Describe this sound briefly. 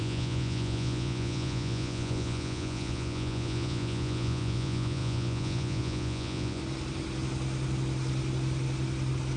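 Ferry boat's engine running steadily underway, a constant low drone with a steady hum, over an even hiss.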